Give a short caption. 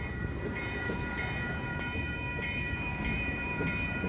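A KiwiRail diesel-hauled freight train passing close by a level crossing.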